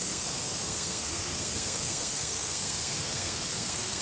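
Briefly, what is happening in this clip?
Floodwater torrent rushing and churning down a rocky hillside: a loud, steady hiss of water and spray.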